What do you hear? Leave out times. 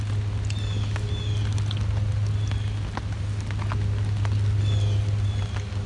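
Wood campfire crackling in light rain, with scattered sharp pops and ticks throughout.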